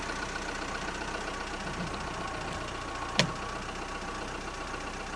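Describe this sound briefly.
Car engine running with a steady hum, heard from inside the vehicle, with about five short sharp knocks at irregular intervals.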